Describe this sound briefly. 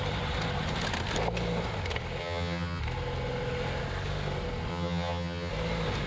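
BMW F800GS parallel-twin engine running under way on a dirt track, its note stepping up and down with the throttle. Steady wind and tyre noise run underneath.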